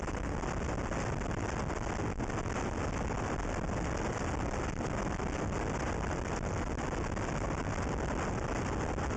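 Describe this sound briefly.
Loud, steady wind rush on the microphone of a camera mounted on a motorcycle riding at road speed, drowning out the engine.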